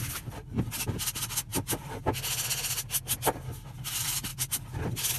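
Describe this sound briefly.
150-grit sandpaper on a sanding block rubbed by hand back and forth over a freshly painted wooden cabinet door, a rasping scrape in quick strokes with short breaks between them, wearing through the green top coat to the white base coat to distress it. A low hum sits under part of it.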